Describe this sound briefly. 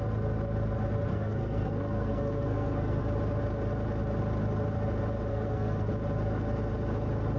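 Motorcycle engine running while riding.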